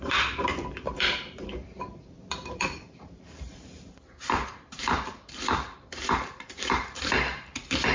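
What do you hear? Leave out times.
Kitchen knife chopping green onion on a wooden cutting board.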